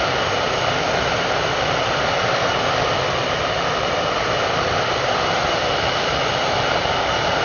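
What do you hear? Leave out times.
English Electric Lightning's two stacked Rolls-Royce Avon turbojets running steadily on the ground, the aircraft standing still. A constant rushing roar with a high whine held on one pitch.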